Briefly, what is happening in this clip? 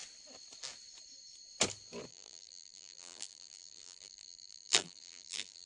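A pole-mounted harvesting chisel chopping again and again into the stalk of a ripe oil palm fruit bunch to cut it loose.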